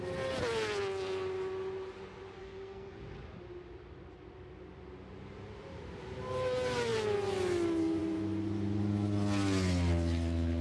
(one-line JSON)
{"title": "Brands Hatch GP Circuit, West Kingsdown, Longfield, UK - WSB 1998 ... Supersports 600s ... FP3 ...", "date": "1998-08-01 12:30:00", "description": "WSB 1998 ... Supersports 600s ... FP3 ... one point stereo mic to minidisk ...", "latitude": "51.36", "longitude": "0.26", "altitude": "151", "timezone": "Europe/London"}